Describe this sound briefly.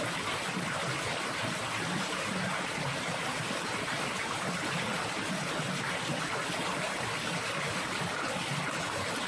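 Small rainforest stream running steadily over rocks.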